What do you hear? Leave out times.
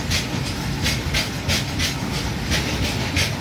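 Loaded open goods wagons of a long freight train rolling past close by: a steady low rumble with a rapid, regular clickety-clack of steel wheels on the rails.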